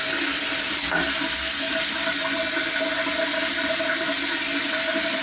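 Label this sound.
water tap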